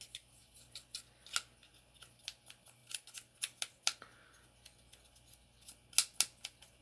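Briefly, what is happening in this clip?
Irregular small clicks and scratches of a cotton swab being worked into the polymer frame and steel slide rails of a stripped Glock 19X pistol, along with the light clicks of the frame turning in the hands.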